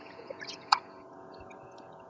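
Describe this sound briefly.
A steady machine hum, with a few light sharp clicks.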